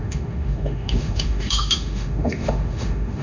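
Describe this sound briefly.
A Ramune soda bottle knocking and clinking as it is lifted, drunk from and set down.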